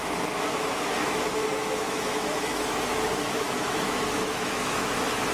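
Santiago Metro NS93 rubber-tyred train running, heard from inside a packed car: a steady rolling rush with a constant hum-like tone through it.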